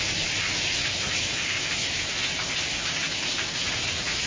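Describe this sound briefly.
Torrential cloudburst rain hissing steadily.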